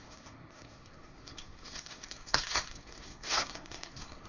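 Foil wrapper of a Panini baseball card pack being torn open and crinkled by hand, with the loudest rips about two and a half and three and a half seconds in.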